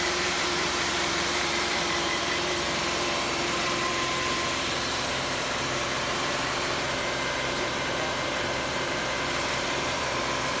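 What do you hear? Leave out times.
Kioti DK4510 tractor's diesel engine running at a steady fast idle of about 2500 rpm during a parked regeneration of its exhaust particulate filter.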